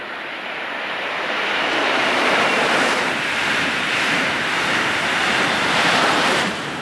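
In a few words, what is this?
train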